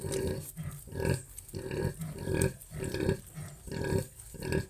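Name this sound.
pig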